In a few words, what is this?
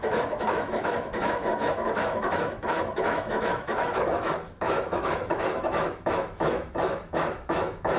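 wood file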